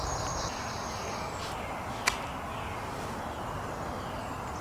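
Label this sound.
birdsong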